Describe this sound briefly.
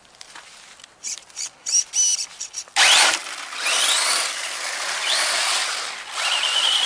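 Traxxas Slash 4x4 Ultimate RC truck driving off.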